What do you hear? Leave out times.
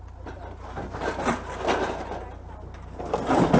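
Indistinct voices over a steady low engine rumble, with several clatters of scrap being moved about.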